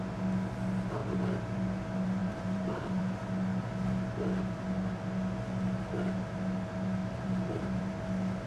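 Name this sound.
machine hum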